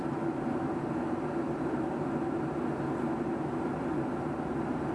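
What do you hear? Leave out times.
Steady cabin noise of a Boeing 757-200 in flight: the hum of its Rolls-Royce RB211 engines and the rush of air, unchanging throughout, with several held tones over it.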